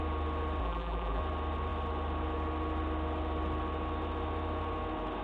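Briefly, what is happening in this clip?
Heavy diesel engine running steadily at constant speed.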